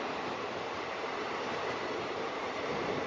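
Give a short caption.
Indian Railways express passenger coaches rolling past at about 30 km/h, a steady rumble of wheels on rail with knocks scattered through it as the wheels cross the rail joints.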